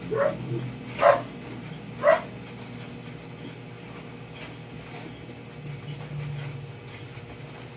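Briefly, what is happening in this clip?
Short, high-pitched yelps from an animal, about fifteen of them at irregular spacing.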